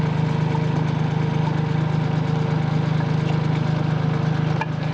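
Compact tractor engine idling steadily while the PTO shaft is being test-fitted. A single sharp click sounds near the end.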